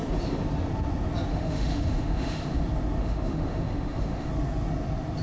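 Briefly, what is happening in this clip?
SEPTA Market-Frankford Line subway train pulling into a station, heard from inside the car: a steady rumble of wheels on rail and traction equipment as the train slows.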